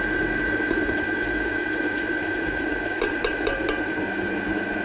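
Electric stand mixer running steadily with a dough hook, a constant motor whine. Four sharp clicks or taps come in quick succession about three seconds in.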